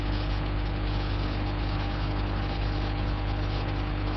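Steady electrical mains hum with a low hiss, the background noise of the voice recording, with no other sound.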